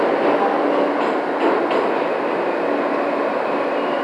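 New York City subway car heard from inside as the train comes into a station: a steady rumble of wheels on track, with a few sharp clicks about one and a half seconds in and a faint high steady tone coming in near the end.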